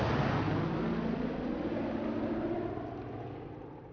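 Propeller aircraft flying past, its engine noise dense and loud, the engine tones sliding gradually lower as it passes and fading away over the last second or so.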